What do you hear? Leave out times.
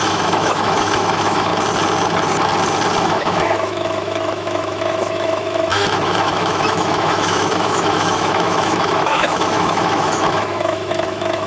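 Metal lathe running: a steady motor hum and whine with the chuck spinning.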